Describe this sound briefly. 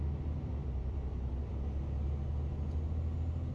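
Scania bus diesel engine heard from inside the cabin, running steadily and fairly quietly.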